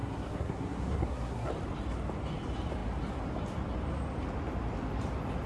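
City street ambience: a steady low rumble of road traffic.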